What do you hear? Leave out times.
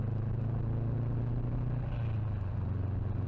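Car engine and tyre noise heard inside the cabin through a dashcam's built-in microphone while driving: a steady low hum, with the engine note rising and falling a few times.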